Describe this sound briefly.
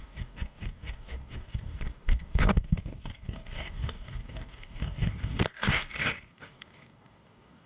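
Rushing and knocking from an Air Hogs toy plane carrying a GoPro as it is launched, flown and lands in grass.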